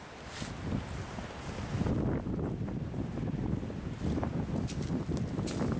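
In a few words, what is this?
wind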